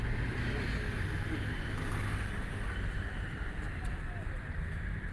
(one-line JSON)
{"title": "內湖區湖濱里, Taipei City - soundwalk", "date": "2014-03-19 19:15:00", "description": "Walking along the lake, People walking and running, Traffic Sound, Frogs sound\nBinaural recordings", "latitude": "25.08", "longitude": "121.58", "altitude": "10", "timezone": "Asia/Taipei"}